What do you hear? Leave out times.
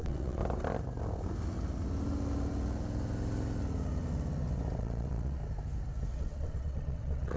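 V-twin engine of a Harley-Davidson touring motorcycle running at low speed, heard from the rider's seat as the bike rolls off.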